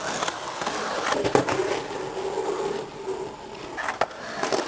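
Skateboard wheels rolling over a concrete skatepark bowl, with a sharp clack of the board about one and a half seconds in and another about four seconds in.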